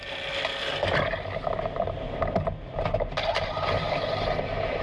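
PAX mine train roller coaster climbing its lift hill: the train and lift mechanism run with a steady rumble and hum, broken by irregular sharp clacks and rattles.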